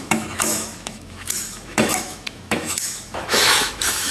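Kitchen scissors snipping through stir-fried octopus in a stainless steel bowl, with sharp metal clicks and clinks about every half second. A short spell of eating noise follows near the end.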